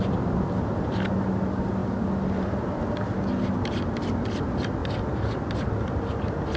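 Light clicks and rubbing from hands handling a scoped bolt-action rifle, over a steady low hum.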